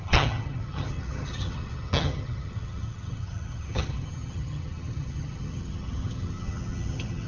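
Heavy diesel earthmoving machinery running with a steady low engine rumble that swells near the end, with three sharp knocks about two seconds apart in the first half.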